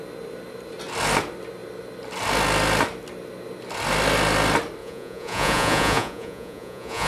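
Sun Special overlock machine stitching knit fabric in short runs, starting and stopping: a brief blip about a second in, then four runs of about a second each, the last beginning near the end.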